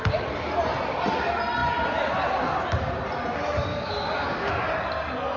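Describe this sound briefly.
Basketball game on a hardwood gym floor: the ball bouncing amid indistinct calling voices of players and spectators, echoing in the large gym.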